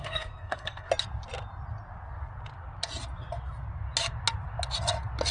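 A utensil clinking and scraping against a camping cooking pot as food is served out of it into a bowl: a run of sharp, irregular clicks, with longer scrapes near the end.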